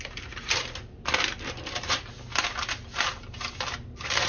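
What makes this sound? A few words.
parchment paper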